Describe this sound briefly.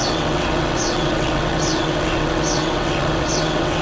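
Steady, loud electric-motor hum of a 10 kW-class HTS DC induction heating machine, its drive motor spinning an aluminium billet inside the superconducting magnet's field.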